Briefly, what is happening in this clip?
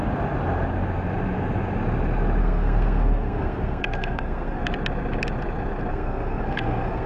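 Fire trucks' engines.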